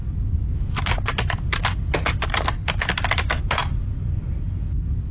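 Typing on a computer keyboard: a quick run of key clicks starting about a second in and stopping near four seconds, over a steady low hum.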